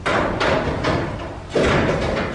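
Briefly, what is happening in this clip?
Steel overhead-door track and its perforated hanger bracket clanking and scraping as they are handled and fitted into place.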